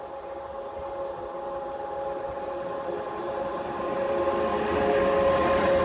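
Electric locomotive hauling a container freight train approaches and grows steadily louder: a steady whine in several tones over the rumble of rolling wheels.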